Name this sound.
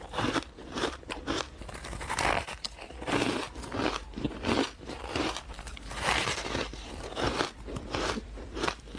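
ice eating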